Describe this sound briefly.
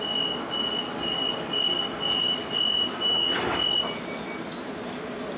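Sydney Trains carriage door-closing warning.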